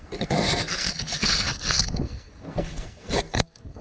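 Loud scraping and rustling of snow and jacket fabric rubbing right against the camera's microphone, with a few sharp knocks near the end.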